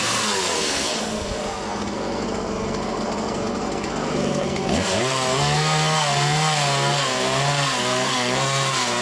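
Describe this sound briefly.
Two-stroke chainsaw cutting into a wood slab, its engine note wavering under load.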